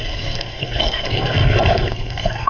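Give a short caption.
Muffled underwater water noise heard through a camera held below the surface, stirred by hands working a plastic bag of peas.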